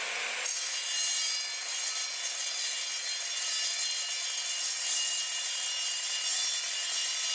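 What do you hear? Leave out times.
Evolution R255SMS sliding mitre saw cutting through 3 mm steel angle. The motor is still spinning up as the blade comes down.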